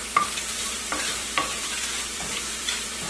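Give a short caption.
A wooden spoon stirs whole spices (dried red chillies, cumin, black peppercorns and fennel seeds) as they roast in a non-stick frying pan.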